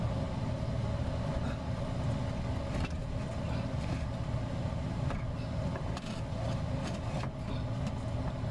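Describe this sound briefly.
Steady hum of an electric fan running, with scattered short knocks and scrapes as the evaporator coil is handled and worked into the air handler's cabinet.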